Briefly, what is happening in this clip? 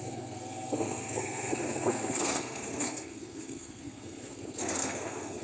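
Engine of a Mitsubishi L300 van running as the van creeps slowly along a lane.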